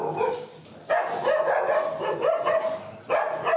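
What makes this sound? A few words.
dog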